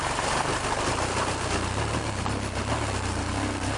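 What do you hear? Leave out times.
Royal Enfield Himalayan's 411 cc single-cylinder engine running as the motorcycle rides through a shallow river crossing.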